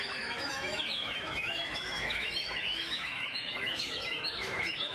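White-rumped shamas (murai batu) singing at once: a dense, unbroken tangle of overlapping whistled phrases and trills.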